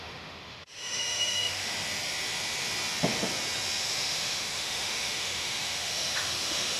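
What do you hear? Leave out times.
Construction site background noise: a steady hum and hiss.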